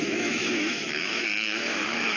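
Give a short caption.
A pack of motocross dirt bikes racing together, their engines running and revving up and down as they blend into one continuous sound.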